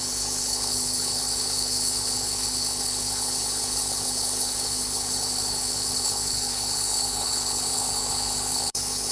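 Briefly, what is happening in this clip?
Compressor nebulizer running during an asthma treatment: a steady motor hum with a high hiss of medicine being misted into the face mask.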